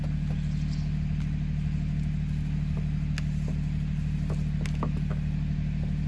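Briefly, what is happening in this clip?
Mahindra 1626 compact tractor's diesel engine idling steadily, with a few faint clicks and rustles of rope being handled over it.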